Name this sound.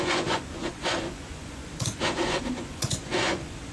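computer keyboard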